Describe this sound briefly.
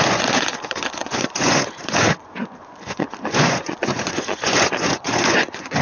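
Close, irregular crunching and rustling noise from the person filming, right at the microphone.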